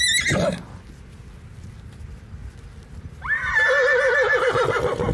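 Horse whinnying twice: a short high call right at the start, then a longer quavering whinny about three and a half seconds in.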